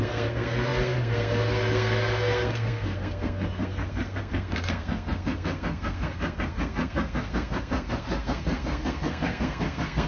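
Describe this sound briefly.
Two steam locomotives, NSWGR C35-class 3526 and D59-class 5917, double-heading and approaching. Their quick, even exhaust beats grow louder throughout.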